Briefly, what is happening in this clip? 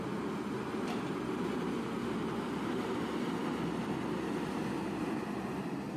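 Caterpillar 320D hydraulic excavator's diesel engine running under load as the machine digs and shifts soil: a steady, loud mechanical drone that rises and eases in loudness a few times.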